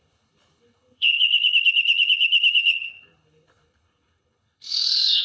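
Common iora (cipoh) singing: a fast, even trill of about ten notes a second that fades out, then about three seconds later a short harsh rasp running straight into a rising whistled note.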